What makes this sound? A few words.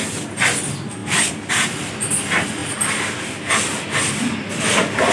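broom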